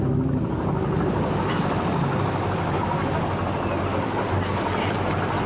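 Engine of a small passenger ferry boat running steadily close by, a low even hum under a wash of broad noise.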